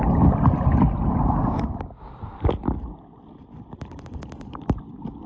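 Rushing, splashing water at a waterfall, loud and heavy for about two seconds, then falling away to a softer wash broken by a quick run of small clicks and drips.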